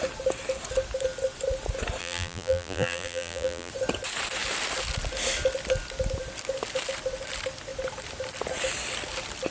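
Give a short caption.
A person eating close to the microphone: faint chewing with small mouth clicks and ticks.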